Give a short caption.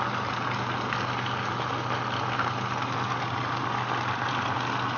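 Steady, even splashing and churning of water at the surface of a pond crowded with young koi.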